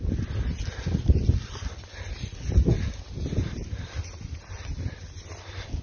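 Beef cows moving and feeding in hay and straw close by: irregular low rustling and shuffling.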